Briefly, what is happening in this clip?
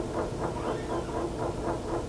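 Montgomery Ward Signature 2000 top-load washer running with a steady hum and a fast, even pulse, with a few faint high squeaks now and then.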